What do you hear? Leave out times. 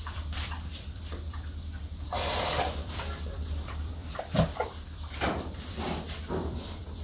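Mangalița pigs grunting and snuffling as they root and eat in straw and feed.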